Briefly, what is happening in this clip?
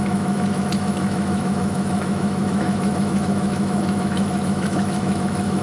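Cream and cheese sauce simmering in a pan on a low flame: a steady, soft bubbling.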